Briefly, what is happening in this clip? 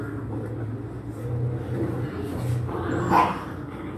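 Dalmatian puppies making small whimpering, grumbling dog sounds as they crowd around a food dish.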